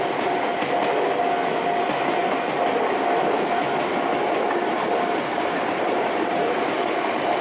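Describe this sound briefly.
Sagami Railway electric commuter train running past, its wheels clicking over the rail joints in quick irregular clicks. A level-crossing bell rings as a steady high tone throughout.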